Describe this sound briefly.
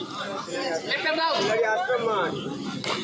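Indistinct men's voices chattering.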